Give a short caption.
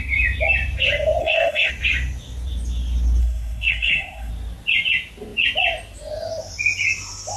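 Wild birds singing.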